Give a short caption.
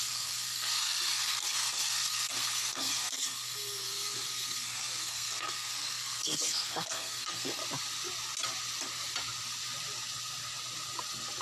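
Ground pork and onion sizzling in oil in a wok while a metal ladle stirs it, scraping and clicking against the pan.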